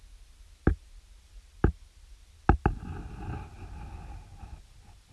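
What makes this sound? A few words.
knocks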